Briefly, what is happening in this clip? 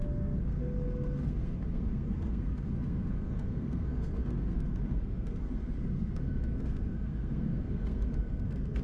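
Steady cabin rumble of a Boeing 737-800 taxiing, its CFM56-7B engines at taxi power, heard from a window seat over the wing.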